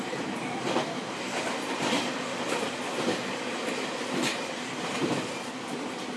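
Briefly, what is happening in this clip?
Inside a KiHa 40 diesel railcar on the move, heard from the seat over its diesel engine: a steady running drone of engine and wheels.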